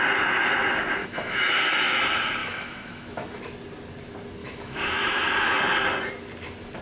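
A man breathing heavily through his open mouth close to the microphone, three long, slow breaths with pauses between, put on as a deadpan imitation of 'mouth breathing'.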